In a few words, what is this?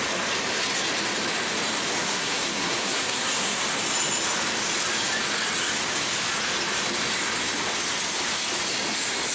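freight train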